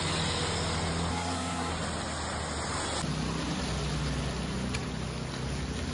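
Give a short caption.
Motorcycle and car engines revving as they push through deep floodwater, over the wash of splashing water.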